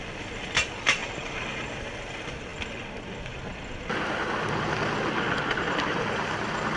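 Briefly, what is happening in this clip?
A bamboo train (norry) running along a rough rail track.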